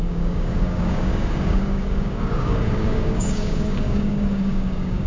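Turbocharged 16-valve four-cylinder engine of a VW Polo G40, heard from inside the cabin, pulling in gear under acceleration with its revs climbing gradually.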